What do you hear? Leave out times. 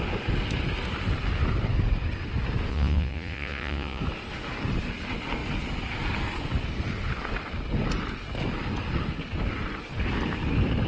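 Wind buffeting the camera microphone while a mountain bike rolls fast down a gravel trail, tyres running over loose stones, with frequent short knocks and rattles from the bike over the bumps.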